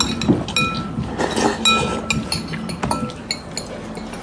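Metal forks clinking and scraping against ceramic bowls while noodles are eaten: a string of sharp clinks, some with a short ringing tone, the loudest about two seconds in.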